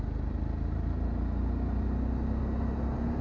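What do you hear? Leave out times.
Honda Monkey 125's single-cylinder engine running on the move at low city speed, with wind rumble on the microphone.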